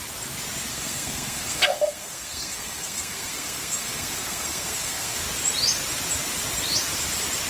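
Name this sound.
coucal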